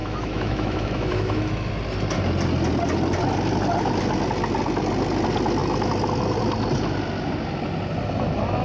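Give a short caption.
Heavy diesel earthmoving machinery running steadily.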